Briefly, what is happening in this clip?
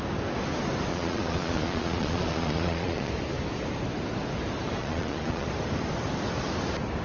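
Steady rushing wash of breaking whitewater in a Wavegarden wave pool, as machine-made waves break and churn along the pool.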